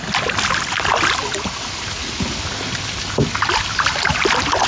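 A hooked fish thrashing and splashing at the water's surface beside a boat as it is reeled in, with a cluster of short splashes about a second in and another flurry in the last second and a half.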